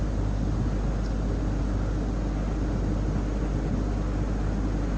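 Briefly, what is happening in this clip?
Steady low hum with a hiss over it, unchanging and with no speech: the background noise of an old lecture recording during a pause.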